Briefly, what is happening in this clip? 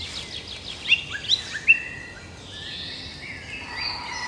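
Forest songbirds chirping and singing in a busy chorus of short, high notes and trills.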